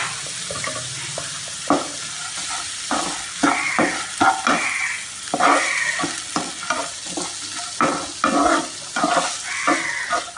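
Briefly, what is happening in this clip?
Chopped onions sizzling in hot oil in a non-stick pan while a plastic spatula scrapes and stirs them in short strokes, as they are sautéed until soft.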